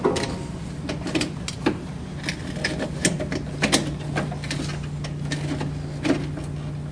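Irregular clicks and clatter of a VAT-40 tester's battery cable clamp being handled and clipped onto the negative battery terminal, over a steady low hum.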